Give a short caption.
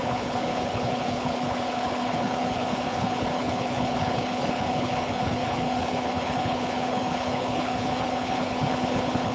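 Dell Dimension E521's large BTX CPU cooling fan running fast under full CPU load: a loud, steady rush of air with a humming whine. Its pitch creeps slowly upward as the fan speeds up to cool the CPU.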